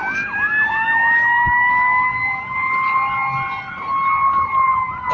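Emergency vehicle sirens sounding together. One gives a slow wail that rises at the start and then holds its pitch. Another gives a fast yelp of about four rising-and-falling sweeps a second.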